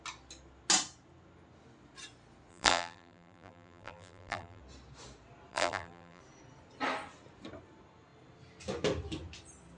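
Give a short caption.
Stainless steel dishes clinking and knocking.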